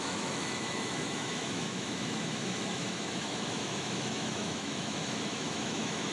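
Steady, loud drone of a small high-wing propeller plane's engine and propeller, with rushing air, heard inside the cabin as the plane climbs after takeoff.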